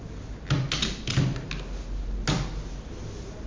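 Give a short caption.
Computer keyboard keystrokes: a few scattered, sharp clicks as a short phrase is typed, over a steady low hum.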